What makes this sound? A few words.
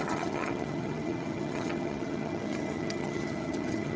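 room hum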